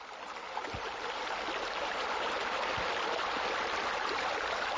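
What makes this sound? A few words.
running water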